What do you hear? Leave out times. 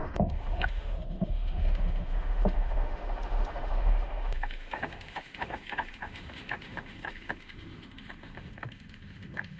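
Underwater noise picked up through an action camera's waterproof housing.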